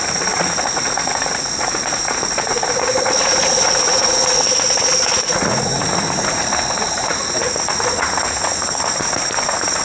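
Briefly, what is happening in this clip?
Night insects, crickets, trilling steadily in a high continuous chorus, with many faint scattered clicks and crackles.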